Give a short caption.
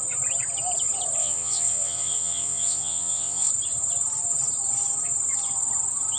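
A steady high-pitched insect drone, cricket- or cicada-like.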